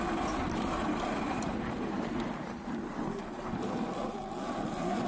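Sur Ron X electric dirt bike riding a dirt trail: whine of the electric motor and chain drive over tyre and wind noise, easing off midway and picking up again with a rising pitch near the end.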